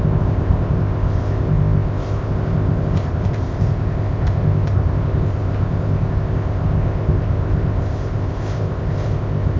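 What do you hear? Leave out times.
Paint booth ventilation fan running steadily, a constant low hum under an even rush of air, with a few faint scattered clicks.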